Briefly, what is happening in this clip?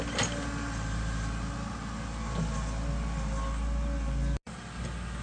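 Mini hydraulic excavator's diesel engine running steadily under load as the arm swings and lifts the bucket.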